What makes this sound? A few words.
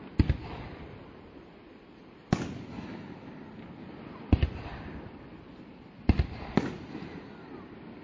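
fireworks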